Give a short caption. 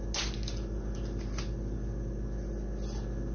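Painter's tape being torn and pressed onto a plastic stencil: a few brief crackles and rustles.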